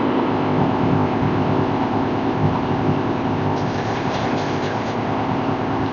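R142 subway train giving a steady hum and rumble, with a brief run of faint high clicks about four seconds in.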